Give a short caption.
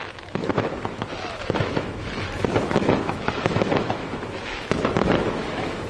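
Aerial firework shells bursting.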